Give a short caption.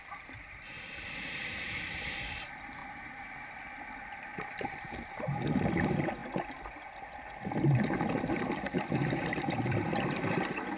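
Scuba diver breathing through a regulator underwater.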